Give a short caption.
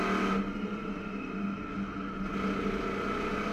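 Race car's engine heard from inside the cockpit, running hard down the straights.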